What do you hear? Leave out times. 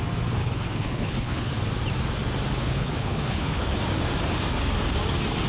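Street traffic: motorbikes and cars passing on a wet road, a steady engine hum with tyre hiss.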